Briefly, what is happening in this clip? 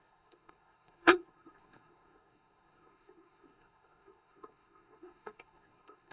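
Small clicks, taps and rustles of hands working with wiring and small plastic parts on a neon sign's metal frame.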